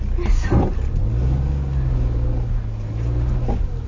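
Suzuki Jimny engine running, heard from inside the cab. It revs up a little about a second in, holds there, and eases off near the end.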